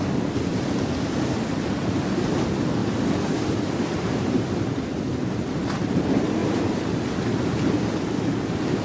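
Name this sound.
sea waves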